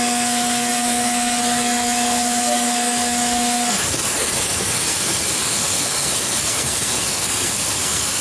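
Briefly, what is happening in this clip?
Elgi air compressor running at its intake valve.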